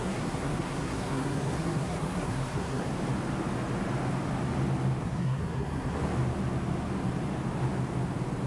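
Steady, loud din of brewery packaging-plant machinery, with a low, unchanging hum beneath it.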